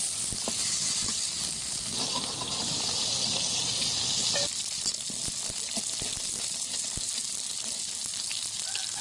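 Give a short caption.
Turmeric-coated small fish frying in hot oil in an aluminium karahi over a wood fire.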